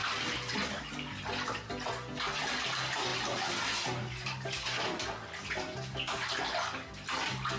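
Bath water splashing and sloshing in repeated bursts as a cat thrashes in a filled bathtub, paddling and clawing at the rim to get out.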